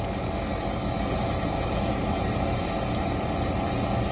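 Steady low mechanical hum, with one faint tick about three seconds in as metal tweezers work thread at the needle.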